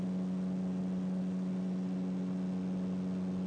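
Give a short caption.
Aircraft engines droning steadily, heard from inside the cabin.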